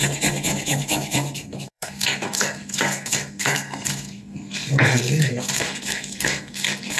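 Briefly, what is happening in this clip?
Rapid, even rasping strokes of food being grated on a flat metal hand grater.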